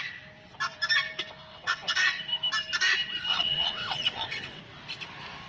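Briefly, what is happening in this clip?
Backyard poultry (guinea fowl, muscovy ducks and chickens) calling around a feeding hand.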